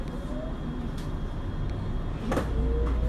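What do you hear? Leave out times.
Tokyo Metro 02 series subway car at a standstill: the doors thud shut.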